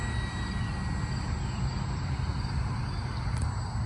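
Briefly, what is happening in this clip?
Steady evening field ambience: insects chirping and a low rumble.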